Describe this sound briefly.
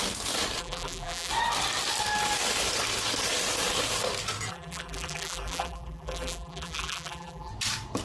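Plastic bag and foam wrapping crinkling and rustling as hands peel them off a riflescope.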